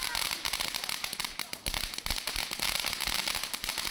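Fireworks crackling: a dense, continuous run of sharp pops.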